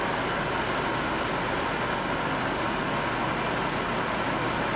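Diced onion and tomato with a chile-garlic paste sizzling steadily as they fry in a skillet over a gas flame.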